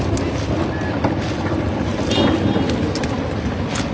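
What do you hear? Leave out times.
Clumps of wet water hyacinth being pulled apart and picked through by hand in a fishing net: rustling, with scattered sharp clicks and snaps, over a steady low background noise.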